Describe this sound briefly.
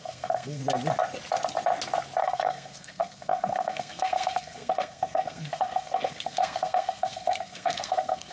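Hands splashing and squelching through mud and shallow muddy water while groping for fish, in many short, irregular splashes, with now and then a clink against a metal bucket.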